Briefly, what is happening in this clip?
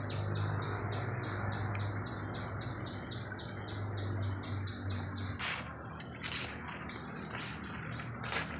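Tropical forest insects droning in one steady, high-pitched buzz.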